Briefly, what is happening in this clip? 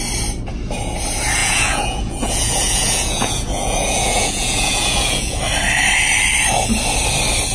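Children blowing air hard into stretchy balloon balls: long rushing exhalations pushed into the balloons, broken by short catch-breath pauses.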